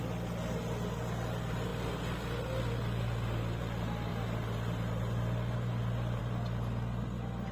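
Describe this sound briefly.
Farm tractor diesel engine running at a steady speed while pulling a trolley loaded with earth.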